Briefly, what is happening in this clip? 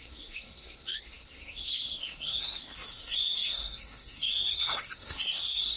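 Chinese hwamei nestlings begging for food.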